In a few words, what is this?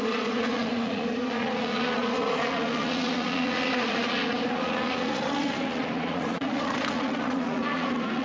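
race car engine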